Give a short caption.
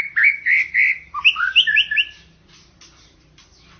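White-rumped Shama (murai batu) singing in separate phrases of quick whistles, trills and sharp notes.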